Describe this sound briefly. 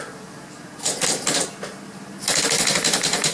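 3D-printed Stirling engine's pistons and crank clicking in their glass-syringe cylinders as the flywheel turns. A few clicks come first.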